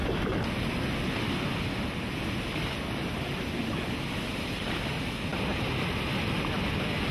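Ocean surf and wind buffeting the microphone: a steady rushing noise with no distinct events.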